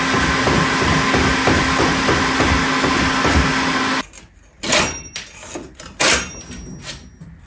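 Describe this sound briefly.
A hand scraper dragged in repeated strokes along an old painted wooden window sash, rasping off flaking paint and dried glazing putty.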